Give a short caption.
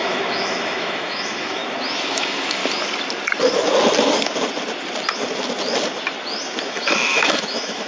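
Natural ambience.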